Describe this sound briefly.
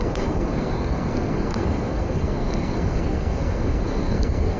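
Wood fire crackling, with three sharp pops and a few fainter ones, over a steady low rush of wind.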